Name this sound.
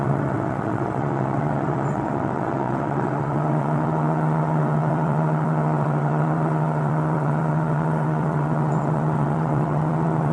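diesel locomotive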